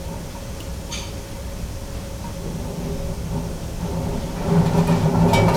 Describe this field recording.
Rain and wind heard through my kitchen geyser.